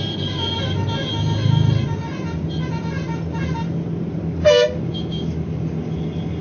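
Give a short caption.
Steady engine and road hum of a moving Volvo bus.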